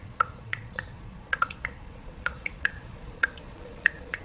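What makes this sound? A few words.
catfish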